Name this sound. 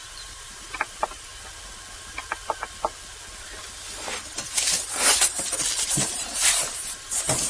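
packaging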